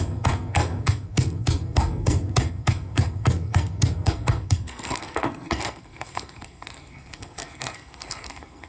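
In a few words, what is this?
meat mallet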